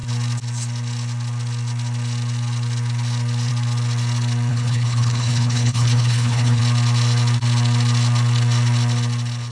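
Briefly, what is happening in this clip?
Tin snips snipping thin 0.015-inch steel shim stock in a few sharp clicks.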